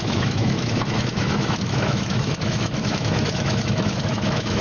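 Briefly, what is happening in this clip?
CAC Mustang's Merlin V12 engine and propeller running steadily, heard loud from inside the cockpit as the fighter moves along the ground.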